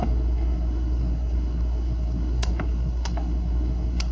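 Push buttons on an RV's wall-mounted lighting control panel clicking as they are pressed. There are four presses, each a quick double click: one at the start, then three in a row from about two and a half seconds in. A steady low rumble runs underneath throughout.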